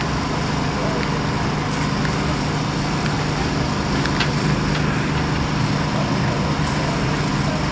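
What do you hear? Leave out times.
Steady city background noise: a low rumble of traffic with a faint steady hum underneath.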